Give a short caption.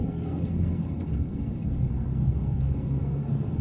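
Car engine and road noise heard from inside the cabin while driving.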